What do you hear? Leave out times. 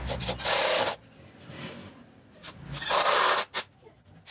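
Rough rubbing, rasping noise of an abrasive worked by hand against wood, in three runs.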